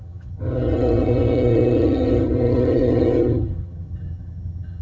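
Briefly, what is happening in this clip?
Diesel freight locomotive's air horn sounding at a grade crossing.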